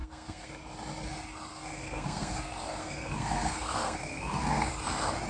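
Pencil lead scratching over paper in fast looping circular strokes: a rasp that swells and fades about twice a second and grows louder as it goes.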